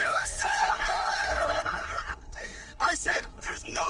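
People's voices shouting and laughing, high-pitched and wavering, with no clear words. A long stretch of calling is followed by a short break and then several short calls near the end.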